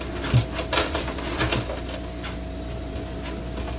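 Handling noise of a stiff leather helmet being laced, with cord drawn through its punched holes: scattered rustles and light clicks, with a dull knock about half a second in and a sharper click at about one second.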